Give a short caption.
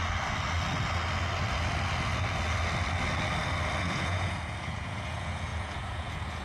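John Deere 6930 tractor's six-cylinder diesel engine running steadily under load while pulling a Marsk Stig tillage cultivator through the soil.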